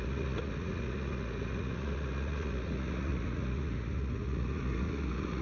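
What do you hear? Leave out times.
IHI IS-20S mini excavator's diesel engine running steadily while the boom, arm and bucket are worked. Its low note shifts a few times as the hydraulic load changes.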